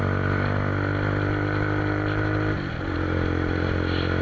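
Motorcycle engine running steadily while riding, with a brief dip in its sound about two and a half seconds in.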